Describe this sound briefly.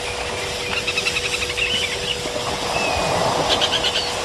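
Wild birds calling in short, quick chirping trills several times, over the rustle of an elephant herd moving through tall dry grass, with a faint steady hum underneath.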